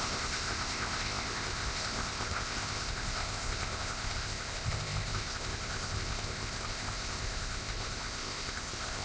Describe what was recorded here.
a manhole cover on the steep hill leading down pristaniška ulica to the river.